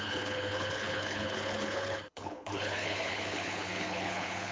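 Electric food chopper's motor running steadily as it chops green chillies, ginger, garlic, coriander and spices into a coarse green masala. About two seconds in it stops for a moment, then starts again and speeds back up.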